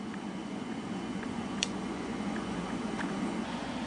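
Room tone: a steady low background hum with a few faint clicks, one a little sharper just under two seconds in.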